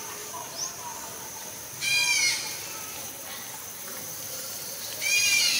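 Two short, high-pitched cries from an infant macaque, each about half a second long, about one and a half seconds in and again near the end.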